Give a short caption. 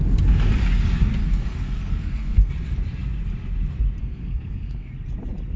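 Blast wave of the Beirut port ammonium nitrate explosion reaching a car, heard from inside the cabin: low road noise.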